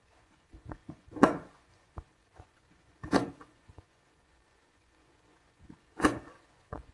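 Cleaver chopping down onto a wooden chopping board, cutting the tips off small snail shells: three sharp chops about two to three seconds apart, with light clicks of the shells being set in place before each.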